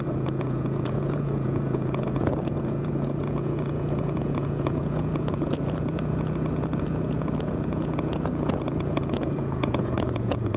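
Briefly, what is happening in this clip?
Small vehicle engine running at low trail speed under load.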